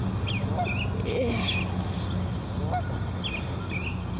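Birds calling outside in short, repeated calls, the loudest about one and a half seconds in, over a steady low hum of highway traffic.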